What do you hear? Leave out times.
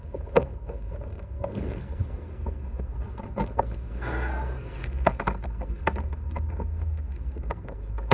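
Socket wrench on an extension bar clicking and knocking as 10 mm dashboard bolts are undone by feel.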